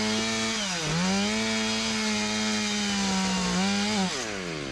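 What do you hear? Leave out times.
Chainsaw cutting wood at full throttle in two long runs, its pitch sagging and recovering several times as the chain bogs in the cut.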